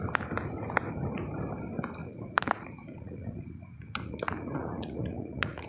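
Irregular sharp taps of raindrops hitting close to the microphone, several a second, over a steady low rush of rain and wind.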